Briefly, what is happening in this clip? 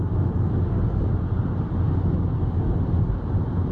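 Car cabin noise at motorway speed: a steady low drone from the engine and the tyres on the road.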